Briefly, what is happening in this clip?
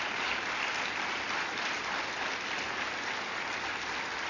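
Audience applauding steadily.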